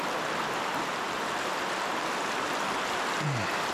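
Steady rushing of a shallow, rocky river's current running over riffles and stones. About three and a half seconds in, a short, low, falling sound briefly rises above it.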